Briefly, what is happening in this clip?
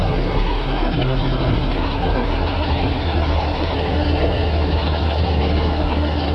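1975 Autocar truck's 350 Cummins inline-six diesel idling steadily through its new exhaust.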